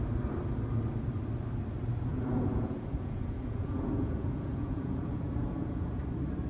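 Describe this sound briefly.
Four-engine jet airliner passing high overhead.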